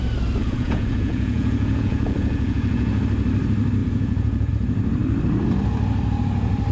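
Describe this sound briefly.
CFMoto 450MT motorcycle's 449 cc parallel-twin engine running while riding, the revs rising and falling a few times, with wind noise over the microphone.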